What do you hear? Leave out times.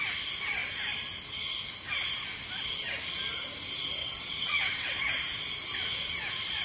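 Tropical forest ambience: a steady, high insect chorus with cicadas in it, with a pulsing buzz.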